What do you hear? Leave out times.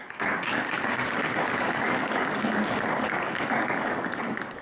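Audience applauding.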